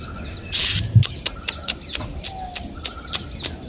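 A person calling a horse by clicking the tongue about a dozen times, roughly three to four clicks a second, after a short hiss about a second in. A louder rush of noise starts right at the end.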